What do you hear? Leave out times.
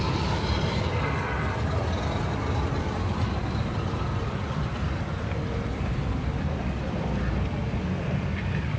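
Fast, choppy river water rushing around a round rafting-ride boat: a steady, loud rumbling wash.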